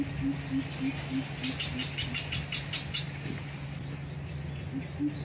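Coucal hoot series: deep, evenly spaced hoots about three a second, falling slightly in pitch and fading out. A new series starts near the end. Midway a quick run of about eight high clicking notes sounds, over a steady low hum.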